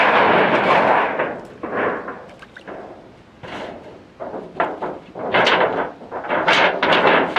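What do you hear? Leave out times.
Thin metal sheets being handled and bent into place.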